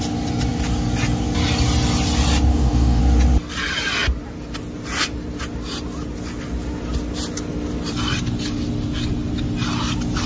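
Car wash vacuum running with a steady motor hum while its hose nozzle rubs and scrapes over car seat upholstery and floor carpet. The sound changes about three and a half seconds in and cuts off suddenly near the end.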